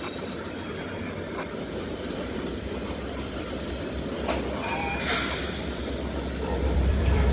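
Freight train of Florida East Coast Railway open-top hopper cars rolling past on steel wheels: a steady rumble and clatter on the rails. Wheels squeal briefly about four and a half seconds in, and the rumble grows deeper near the end.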